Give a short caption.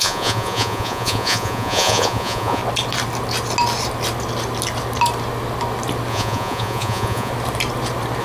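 Close-up eating sounds of a bowl of phở.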